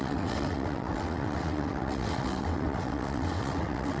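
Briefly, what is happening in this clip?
Metro-Cammell M-Train electric multiple unit running along the line, heard from inside the car: a steady rumble of wheels and running gear with a low hum.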